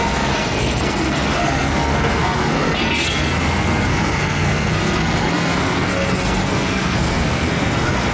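Road traffic at a busy city intersection: cars, taxis and a small pickup truck passing, their engines and tyres making a steady rumble.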